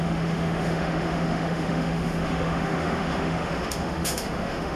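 Steady low hum and air-moving noise from a running machine, with a few light metallic clicks about four seconds in from a socket ratchet being worked on the oil-pan drain plug.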